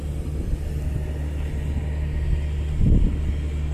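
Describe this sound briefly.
Low, steady engine drone of a motor vehicle.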